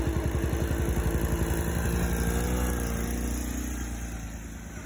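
Riding lawnmower engine running while driving through snow, a steady pulsing beat that eases off a little past the middle.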